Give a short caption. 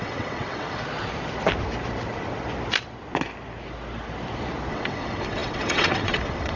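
Slingshot with an arrow attachment handled and drawn.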